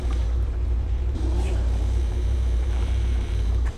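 De'Longhi combination coffee and espresso machine running with a steady low hum. The hum stops suddenly near the end.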